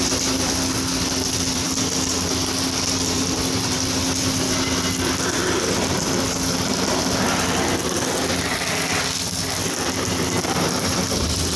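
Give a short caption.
Garden hose with a pistol-grip spray nozzle spraying water onto a car's windshield and plastic wiper cowl, a steady hiss and patter of water, louder at a few moments.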